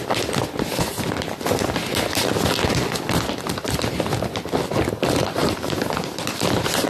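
Clear plastic bag crinkling and rustling in the hands, with irregular crackles throughout as it is handled and folded.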